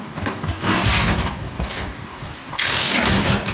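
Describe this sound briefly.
Clattering and rumbling of freight being unloaded from a semi-trailer, with boxes on a metal conveyor over a diamond-plate floor.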